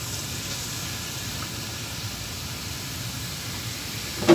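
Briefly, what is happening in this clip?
Chopped pechay (bok choy) stems sizzling steadily as they sauté in a hot pan.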